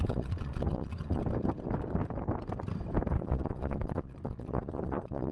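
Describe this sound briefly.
Harley-Davidson Shovelhead V-twin engine running through a newly fitted muffler: an uneven, loping exhaust beat that fades as the motorcycle rides away.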